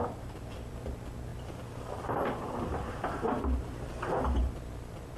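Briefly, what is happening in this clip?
A series of short knocks and bumps from a ceramic bathroom sink basin with its faucet fitted as it is handled, tipped upright and set down on cardboard.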